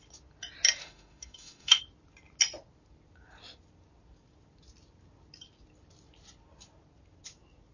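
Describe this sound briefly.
A fork and chopsticks clicking against plates and a bowl while noodles are lifted and served: a few sharp single clicks scattered through, with faint small sounds between them.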